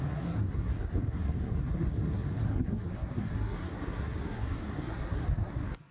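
Tornado wind buffeting the phone's microphone: a loud, fluttering low rush that stops abruptly near the end.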